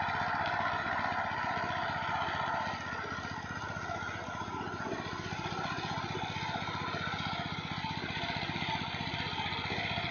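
Single-cylinder diesel engine of a walking power tiller running steadily under load as it ploughs through a flooded paddy field, with a rapid, even firing beat.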